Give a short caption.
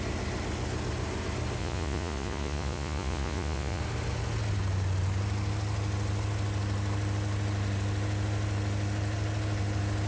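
Jet boat's 458 Chevy big-block V8 running through open headers at low speed.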